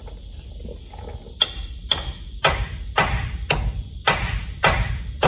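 Eight hammer blows on a truck's steel front steering knuckle, about two a second, starting a little under one and a half seconds in. The first strikes leave a short high metallic ring.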